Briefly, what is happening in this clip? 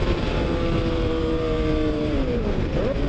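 Motorcycle engine running at highway speed under wind rush, its note rising and falling with the throttle and jumping sharply in pitch a couple of times.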